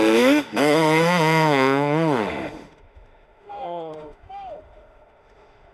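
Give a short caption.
Hillclimb dirt bike's engine revving hard on a steep climb, its pitch rising and falling constantly with the throttle.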